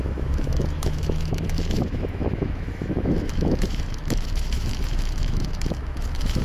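Wind buffeting the microphone on a moving bike: a steady low rumble with many scattered clicks and rattles from the bike over the road surface.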